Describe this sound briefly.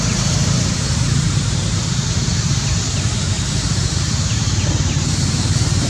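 Steady outdoor background noise: a low rumble under an even hiss, with faint short chirps here and there.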